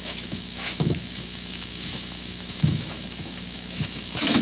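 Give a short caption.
Scattered soft knocks and rustles over the steady hum and hiss of an old broadcast soundtrack.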